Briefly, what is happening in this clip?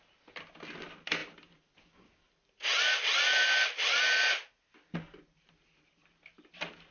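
Makita 18-volt cordless drill run on a rebuilt lithium-ion battery pack.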